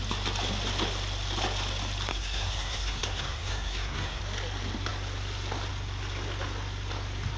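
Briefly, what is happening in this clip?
Water running and splashing steadily into a concrete fish pond from a PVC inflow pipe, with water and catfish being tipped in from a plastic basin.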